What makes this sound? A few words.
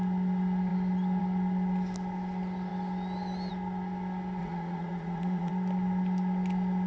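incubator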